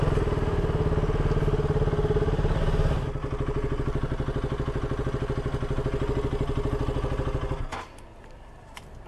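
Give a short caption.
KTM RC 200's single-cylinder engine running as the motorcycle rides slowly.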